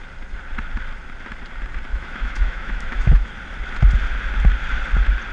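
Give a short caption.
Mountain bike riding fast down a loose gravel fire road: wind rushing over the camera microphone and tyres rumbling on stones.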